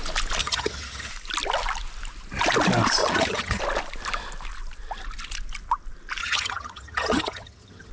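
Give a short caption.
River water sloshing and splashing in a string of irregular splashes.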